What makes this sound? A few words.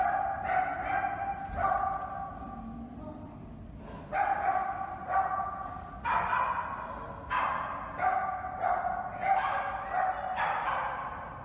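dog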